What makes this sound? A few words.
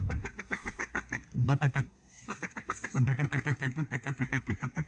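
duck call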